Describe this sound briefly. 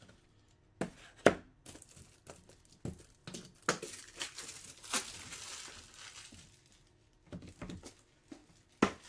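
Trading-card packaging being handled.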